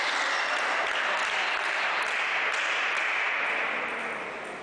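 Spectators applauding after a table tennis point, the clapping dying away near the end.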